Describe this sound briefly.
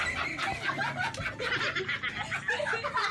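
A group of young people laughing and shrieking together in short, overlapping bursts.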